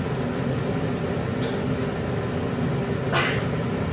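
Steady low kitchen hum as pieces of hand-pulled noodle dough are torn off and dropped into a pan on the stove, with one short splash-like rush about three seconds in.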